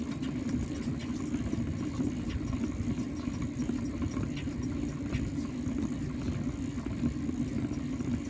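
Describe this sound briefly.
Bicycle rolling along a paved highway shoulder.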